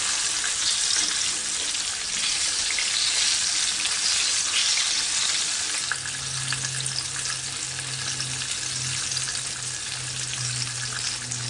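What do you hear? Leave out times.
Whole sea bream frying in hot oil in a pan, a steady sizzle and bubbling.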